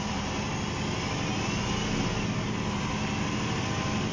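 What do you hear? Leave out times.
Inside the cabin of a 2003 MAN NL263 low-floor city bus: its MAN D2866LUH23 straight-six diesel idles.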